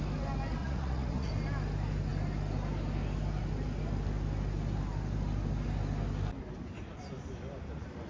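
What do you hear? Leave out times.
A motor running steadily with a low hum.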